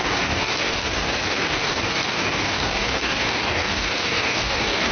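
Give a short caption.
Steady rain, not very heavy, falling on grass, leaves and a puddled dirt path, with the fine ticks of single drops heard through the even hiss.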